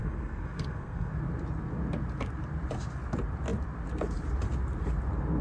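Irregular light clicks and knocks of a plastic fog-lamp surround trim being handled and pressed into a Ford Kuga's front bumper, over a low steady rumble.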